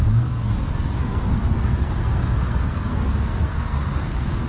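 Bacon strips sizzling on a Blackstone propane flat-top griddle, a steady hiss, over a steady low rumble.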